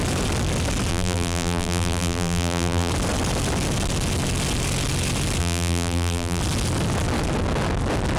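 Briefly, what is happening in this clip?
Harley-Davidson Iron 883's V-twin engine running steadily at riding speed, heard under loud wind buffeting on the microphone of a camera held by the rider.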